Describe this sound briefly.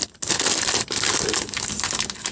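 Clear plastic wrapping crinkling and tearing as it is pulled off a circuit board, with irregular crackles and sharp clicks.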